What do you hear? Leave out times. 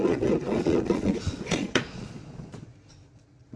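Small metal finger BMX toy bike being handled on a tabletop: rubbing and scraping as it is spun and pushed, with sharp taps and clicks.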